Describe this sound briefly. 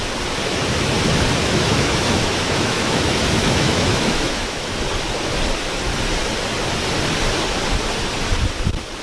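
Loud, steady rush of a creek and waterfall, with an uneven low rumble of wind buffeting the microphone.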